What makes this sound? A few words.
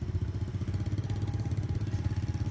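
motorcycle engine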